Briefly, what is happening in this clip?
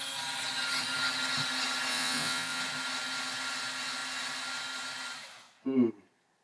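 Cordless drill spinning a bit in a home-made 3D-printed router jig against MDF.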